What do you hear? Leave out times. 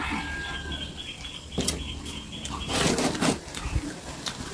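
Eating sounds: fingers mixing rice and dal on a steel plate, and chewing.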